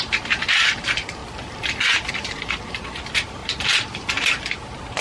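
Scattered crackling rustles of hair being handled and twisted in a pink plastic hair braiding tool, about half a dozen short bursts at uneven intervals.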